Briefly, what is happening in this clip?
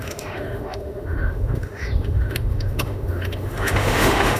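A Pomeranian chewing and crunching a raw duck foot, with many sharp crunches between slower chews.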